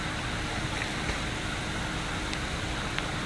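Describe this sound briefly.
Steady rush of wind and floodwater in a tropical storm, with water lapping and washing across a flooded street.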